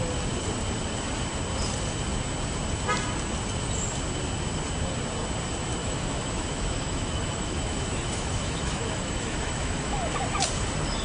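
Steady rumble of distant road traffic, with a couple of short sharp clicks.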